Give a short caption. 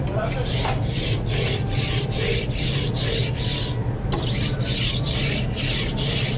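Metal grill scraper rasping back and forth across the steel plate of a clamshell griddle, scraping off cooked-on residue.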